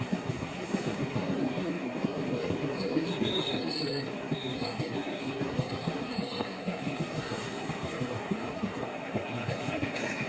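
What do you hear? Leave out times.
Passenger coaches of an express train passing close by on the adjacent track: a loud, steady rumble of wheels with rapid clickety-clack over the rail joints.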